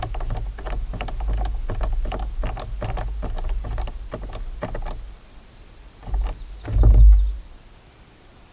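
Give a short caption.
Hand screwdriver driving screws through a hinge into a pine cupboard door.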